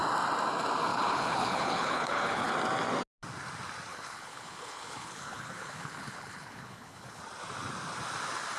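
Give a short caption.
Small sea waves washing onto a rocky shore.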